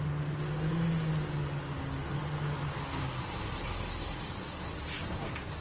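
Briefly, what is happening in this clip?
Bus engine running as the bus drives along, heard from inside the cabin.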